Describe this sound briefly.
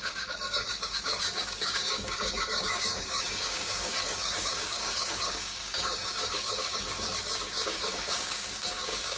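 An egg and tofu sizzling in a hot steel wok while a metal spatula scrapes and stirs across the pan, with a couple of sharp clicks as the spatula knocks the wok.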